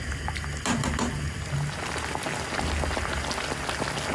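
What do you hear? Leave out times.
Water bubbling at a boil in a pot, with a few sharp clinks and knocks of a utensil.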